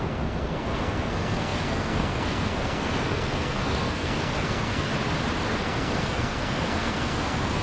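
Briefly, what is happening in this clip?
Rushing, churning water of a river-rapids ride channel around a round raft boat, a steady hiss with wind rumble on the microphone.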